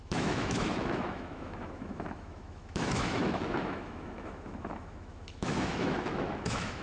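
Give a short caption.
Aerial fireworks bursting overhead.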